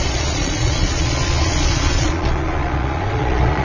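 Cabin noise of a slowly moving car: a low engine and road rumble under a steady hiss of air, and the hiss cuts off suddenly a little past halfway through.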